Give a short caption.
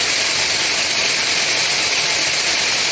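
Steady, unbroken din inside a broiler house: a high hiss from thousands of chicks peeping together, mixed with the running of the ventilation system.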